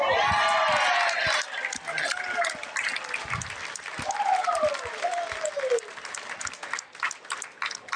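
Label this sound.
crowd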